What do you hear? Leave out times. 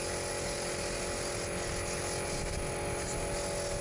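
Air spray-paint gun hissing steadily as it sprays, over the steady hum of the air compressor that feeds it.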